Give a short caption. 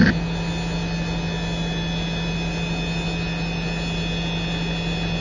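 Hitachi DK32CJ-36MC 10,000 rpm SCSI hard drive spinning with a steady whine from spindle bearings the owner calls significantly worn.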